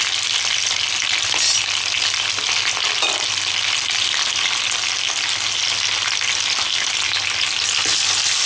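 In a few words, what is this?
frying fish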